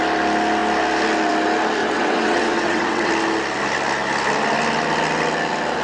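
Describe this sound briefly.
Crawler bulldozer's diesel engine running, its pitch rising and falling with changes in engine speed.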